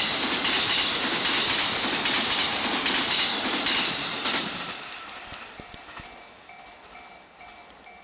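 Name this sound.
train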